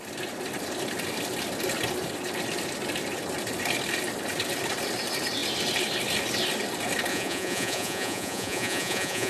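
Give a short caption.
Water pouring steadily from a stone spring spout into a basin.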